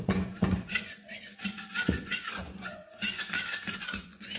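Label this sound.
metal clanking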